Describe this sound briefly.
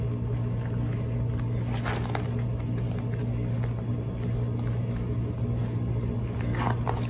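Paintbrush dabbing polyester resin into fiberglass mat on a boat hull.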